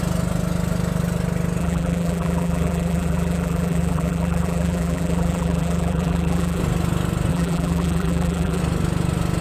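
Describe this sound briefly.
Small engine of a motorized wooden river boat running steadily at an even speed as the boat cruises.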